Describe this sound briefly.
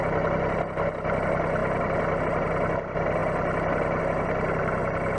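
Compact tractor's engine running steadily.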